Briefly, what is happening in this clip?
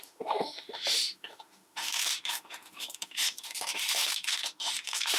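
Chewing and crunching of fried boneless chicken wings and fries, with the paper liner of a fry basket crinkling as it is handled.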